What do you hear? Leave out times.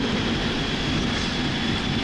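Honda TMX125 Alpha's single-cylinder four-stroke engine running on the road with steady wind noise, growing slowly louder as the bike picks up speed.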